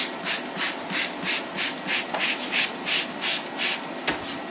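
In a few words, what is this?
spray bottle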